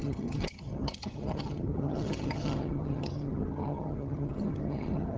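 Close-up eating sounds: a person chewing a flatbread wrap, with many short wet mouth clicks and smacks as fingers are sucked clean.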